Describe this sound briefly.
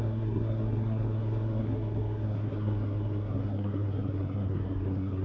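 KTM 1190 Adventure's V-twin engine through an Akrapovic exhaust, running at steady cruising revs.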